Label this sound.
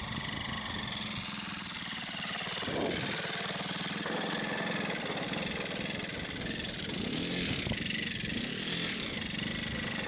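model airplane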